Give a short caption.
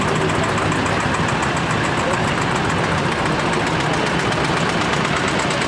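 Vintage tractor engine running as the tractor drives slowly past close by, pulling a loaded passenger wagon, with more tractors running behind it. People's voices are mixed in.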